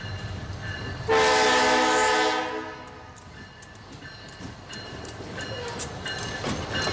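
Morristown & Erie diesel locomotive No. 20 sounding one horn blast of about a second and a half, a little over half a second in. Then the train's running rumble and wheels clicking over rail joints, getting louder near the end as the locomotive draws close.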